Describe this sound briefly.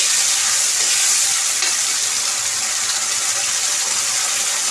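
Wet onion, garlic, green chilli and tomato paste sizzling loudly after going into hot mustard oil in a kadhai, stirred with a steel spoon.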